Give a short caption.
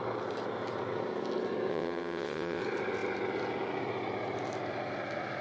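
Sound decoder in a model Class 59 locomotive playing the diesel engine running steadily, growing louder as the model approaches.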